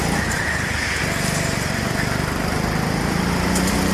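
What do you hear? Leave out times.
Go-kart engine running hard on the track, heard from onboard the kart.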